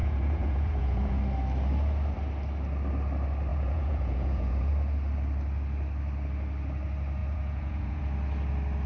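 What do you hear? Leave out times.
Caterpillar M318C wheeled excavator's diesel engine idling steadily, with a constant low rumble.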